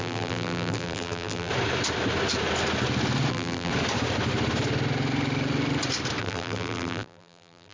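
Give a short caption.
A small motorcycle engine running along the street.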